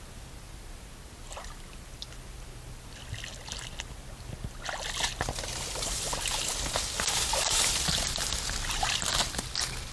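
Splashing and sloshing in shallow water as an animal moves through it: a few scattered splashes at first, then a dense run of splashes from about halfway, loudest about three quarters in.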